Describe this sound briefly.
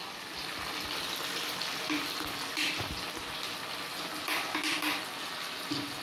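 Chopped vegetables frying in oil in a wok with a steady sizzle, and a few sharp knocks of utensils against the pan.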